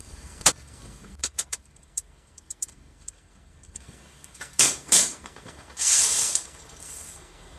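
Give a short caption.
Metal clicks, clinks and short scrapes from a hex key working the blade-clamp screws of an old Hitachi electric planer's cutter drum, with the drum and loose bolts knocking on a metal workbench. A few sharp single clicks stand out, over a low steady hum.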